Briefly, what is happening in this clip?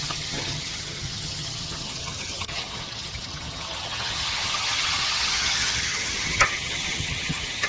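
Whole lamb deep-frying in a large pot of hot oil: a steady sizzle. A metal ladle ticks and scrapes against the pot as the lamb is turned.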